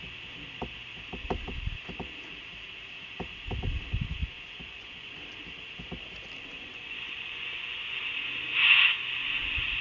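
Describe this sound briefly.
Steady hiss of a Karat-M two-way radio's receiver playing through its loudspeaker.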